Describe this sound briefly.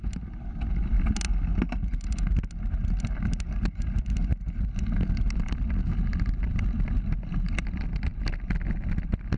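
Bicycle tyres rolling fast over a loose gravel track: a loud steady rumble full of crackling stone clicks, with the ride's vibration and wind carried into the handlebar-mounted camera's microphone.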